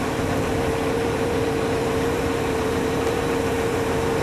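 Large truck-mounted crane's diesel engine running steadily under load, with a steady whine that sets in just after the start.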